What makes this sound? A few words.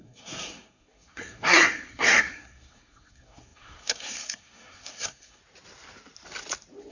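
waterfowl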